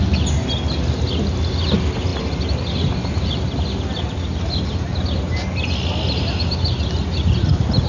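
Small birds chirping repeatedly in the background over a steady low rumble.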